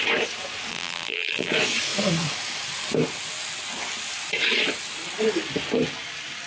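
Metal spatula stirring and scraping vegetables around a large wok in irregular strokes, over a steady sizzle of the vegetables frying.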